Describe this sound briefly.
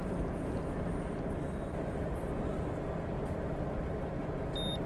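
Iveco truck's diesel engine running steadily while driving.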